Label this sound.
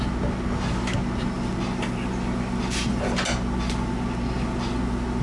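handling noise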